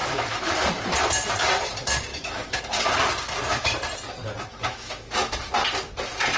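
Ice cubes clattering and knocking as they are shaken and tapped out of a plastic container into a glass bowl: irregular hard knocks throughout.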